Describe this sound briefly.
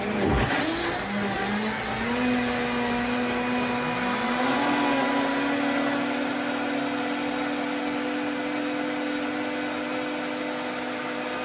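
Two high-powered blenders, a Blendtec 650S and a Vitamix A3500, run side by side blending kale with water.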